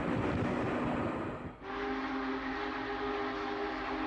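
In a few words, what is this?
steam whistle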